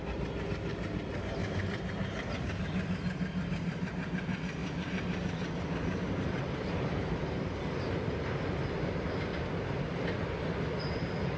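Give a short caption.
A freight train of empty flatbed wagons hauled by a WDM-3A diesel-electric locomotive running past, its wheels clattering steadily over the rails.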